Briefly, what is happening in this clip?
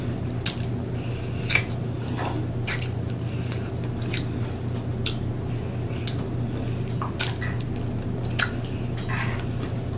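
Close-miked chewing of pork chop meat.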